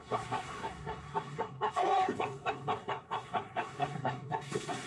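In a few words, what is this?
chicken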